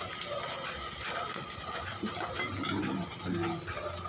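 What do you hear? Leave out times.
A pot of chicken curry simmering on the stove, with soft scattered bubbling clicks over a faint steady hum.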